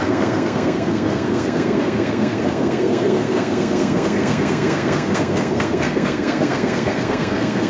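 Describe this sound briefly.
Loaded freight hopper cars rolling past close by: a steady heavy rumble of steel wheels on rail with a continuous clickety-clack of wheels over rail joints.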